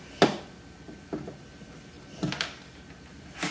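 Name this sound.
plastic clips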